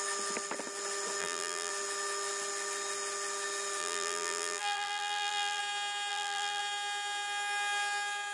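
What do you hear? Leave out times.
Homemade milling cutter with two APMT carbide inserts milling a shoulder in cold-rolled steel on an old milling machine: a steady ringing whine over the cutting noise. The whine breaks off briefly and shifts its pitch several times.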